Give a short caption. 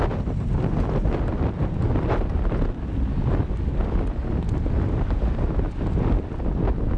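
Wind buffeting the microphone of a handlebar-mounted action camera on a mountain bike riding a dirt trail, over a steady rumble of knobby tyres on dirt. Frequent short knocks and rattles come from the bike as it goes over bumps.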